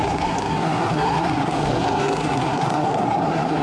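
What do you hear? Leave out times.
Several small petrol go-kart engines running as the karts circle the track: a steady drone whose pitch rises and falls a little.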